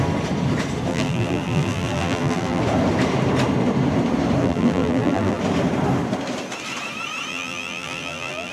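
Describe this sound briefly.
Thameslink Class 700 electric multiple unit pulling out and running past, a steady rumble of wheels on rail.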